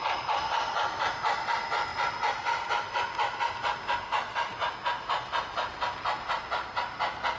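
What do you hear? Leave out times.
Soundtraxx Tsunami steam sound decoder in an HO-scale Santa Fe 4-8-4 Northern model.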